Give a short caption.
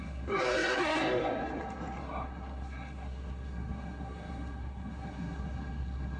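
LIRR DE30AC diesel-electric locomotive sounding its horn in the grade-crossing pattern, long, long, short, long, each blast a chord of several tones, over the steady low rumble of its diesel engine. After the last blast the locomotive and its coaches roll on past with the engine still running and scattered wheel clicks on the rails.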